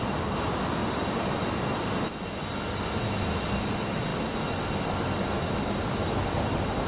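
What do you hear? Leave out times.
Steady loud mechanical roar of city machinery, with a faint steady high whine and a low hum.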